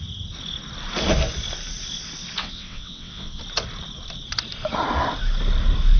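Steady high-pitched insect chorus, with a brief rush of noise about one and a half seconds in, a few light knocks, and small bird chirps near the end.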